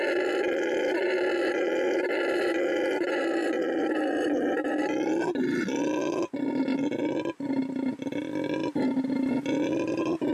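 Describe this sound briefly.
Male red howler monkey giving his loud territorial howl: a long, continuous deep call that breaks into shorter howls with brief gaps in the later part, nearly stops for a moment.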